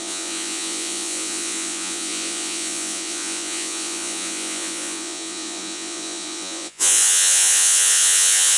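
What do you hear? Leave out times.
A blast cabinet running with a steady hum and hiss.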